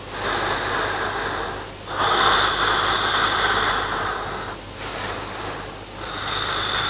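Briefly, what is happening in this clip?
A person breathing slowly in and out through the nose: three long, soft breaths.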